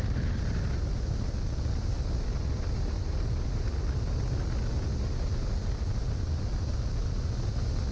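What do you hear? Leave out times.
Fixed-wing aircraft in flight on its approach to land: a steady, loud rumble of engine and airflow noise, heaviest in the low end, with no change through the descent and turn.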